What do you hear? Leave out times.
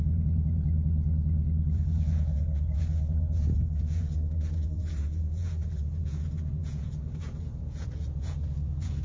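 Chevrolet Silverado 2500HD pickup's V8 engine idling steadily, with footsteps crunching in snow.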